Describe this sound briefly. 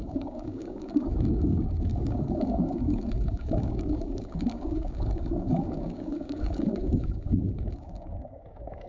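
Muffled water noise picked up by a camera held underwater: a loud, low rumble that swells and eases irregularly, with faint clicks and crackles above it.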